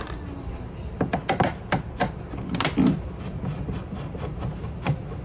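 A screwdriver clicking and tapping against a screw set in a removed car dashboard's plastic frame as the screw is worked loose: a run of sharp clicks about half a second in, then fainter ticks.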